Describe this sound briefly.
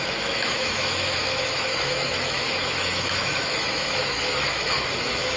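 Radio-controlled 1/14 scale Iveco 4x4 dump truck running while standing still: a steady mechanical hum and hiss with a wavering tone, broken by a few light clicks.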